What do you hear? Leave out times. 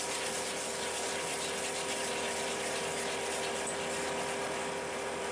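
Ditch Witch JT9 horizontal directional drill running steadily under load while boring with drilling mud pumping, a continuous engine note with a steady whine over it.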